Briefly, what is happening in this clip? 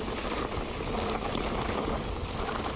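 Mountain bike riding fast down a rutted dirt trail: wind buffeting the microphone over tyre rumble and the clatter of the bike over bumps.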